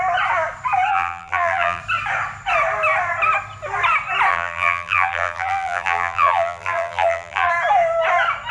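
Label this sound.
hound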